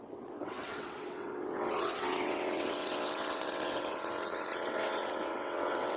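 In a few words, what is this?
vehicle engine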